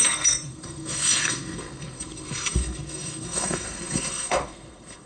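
Old steel bicycle wheel clattering and clanking as it is handled, with a brief metallic ringing, then the rubber tire rubbing and scraping along the rim as it is worked off by hand, with a sharp click about four and a half seconds in.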